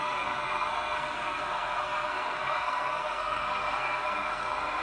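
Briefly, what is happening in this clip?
Roco H0-scale model of the ČD 'Taucherbrille' diesel locomotive running along the track, a steady engine-like drone with a faint wavering whine.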